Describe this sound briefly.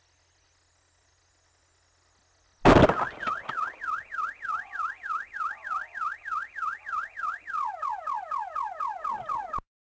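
Dashcam audio from inside a slowly moving car.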